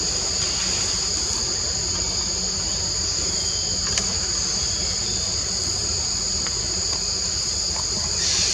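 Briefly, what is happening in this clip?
Steady, high-pitched chorus of insects in the forest, with four sharp clicks or snaps spread through it.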